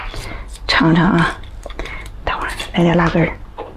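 Speech: a woman's voice in two short phrases about two seconds apart, with faint clicks between them.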